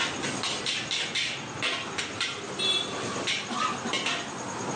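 Metal spatula striking and scraping a large wok while chicken fried rice is stir-fried, in quick irregular strokes of about two to three a second that stop near the end. A steady hiss runs underneath.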